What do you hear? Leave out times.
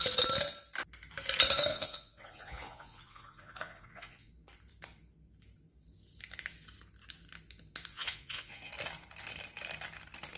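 Paper and plastic packaging of a Shin Ramyun cup noodle being peeled back and crinkled by hand.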